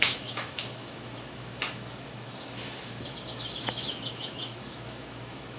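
A small bird calling: a rapid trill of short, high chip notes at the start and again about three seconds in, with a few sharp clicks in the first two seconds.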